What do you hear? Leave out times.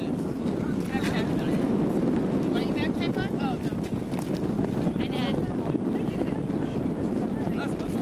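Steady wind buffeting the camcorder microphone, with faint voices of people talking in the background now and then.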